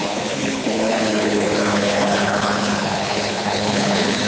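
HO-gauge model electric locomotive running past on the layout track: steady whir of its motor and wheels rolling on the rails, over a steady hum.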